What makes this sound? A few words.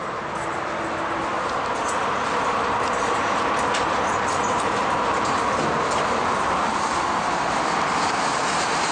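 ambient noise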